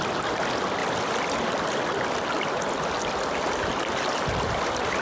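Swift river current rushing steadily.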